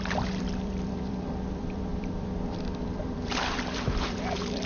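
A landing net scooping a hooked fish out of the water with a short splash about three and a half seconds in, over a steady electric hum.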